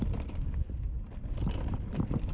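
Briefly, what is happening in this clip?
Mountain bike descending a rough downhill trail: a constant rumble of tyres over dirt and rocks, with rapid knocks and rattles from the bike and wind buffeting the microphone.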